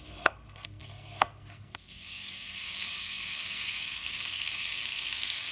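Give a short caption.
A knife chopping on a cutting board.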